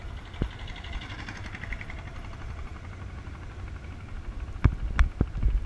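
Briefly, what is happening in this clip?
Bike-mounted action camera jolting over a rough road.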